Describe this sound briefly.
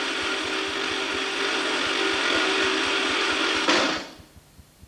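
Steady mechanical whirring of a motor-driven mechanism.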